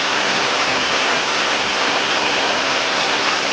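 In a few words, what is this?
waterfall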